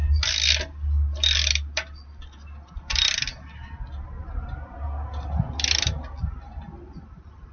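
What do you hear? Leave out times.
Hand ratchet wrench tightening the mower engine's oil drain plug.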